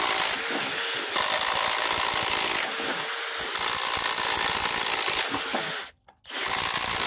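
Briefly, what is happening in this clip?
Kobalt X.T.R. 24V brushless impact driver running on high speed, driving a 3/4-inch spade bit through a wooden board: loud motor noise with the bit chewing wood. It bores four holes in quick succession, stopping briefly between them.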